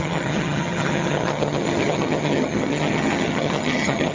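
Pakistan Railways diesel-hauled passenger train passing close by: a steady loud rumble of the locomotive and coaches, with faint clicks of the wheels running over the track.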